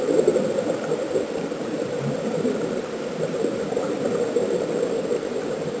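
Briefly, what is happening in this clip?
Underwater ambience picked up by a submerged camera.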